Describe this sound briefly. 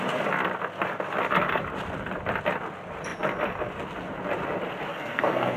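Electric concrete mixer running, its drum churning a gravel and cement mix with a steady grinding rattle.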